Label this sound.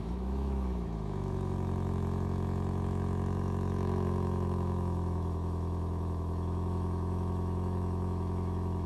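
car exhaust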